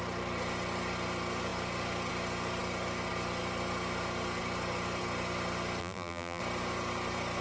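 Portable gasoline generator engine running steadily at constant speed, a continuous even hum, with a momentary drop in level about five and a half seconds in.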